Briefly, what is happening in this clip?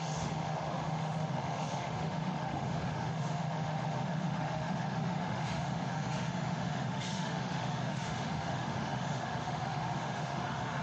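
Steady rumble and running noise of a moving train, heard from inside the passenger car, with a few faint clicks along the way.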